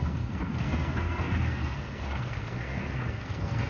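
4WD engine working hard under throttle as the vehicle drives up a steep, rocky climb, with the engine note shifting as the driver feeds in power.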